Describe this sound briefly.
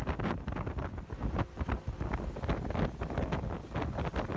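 Wind buffeting the microphone as a small open boat runs across the water, with an uneven rush of spray and water splashing against the hull.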